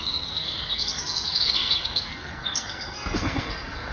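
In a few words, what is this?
songbird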